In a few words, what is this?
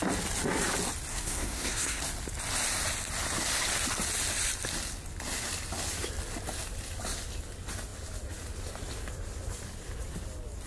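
leaves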